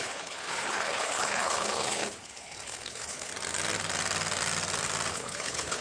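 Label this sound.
truck engine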